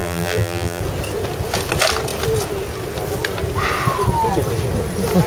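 A pair of sharp knocks in quick succession about one and a half seconds in, rattan SCA polearms striking in armoured combat, over a steady insect-like buzz.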